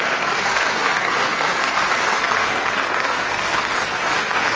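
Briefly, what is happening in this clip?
A large audience applauding steadily, the clapping unbroken throughout.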